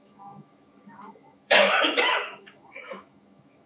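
A person coughing: a sudden cough of two quick bursts about two seconds in, followed by a fainter one.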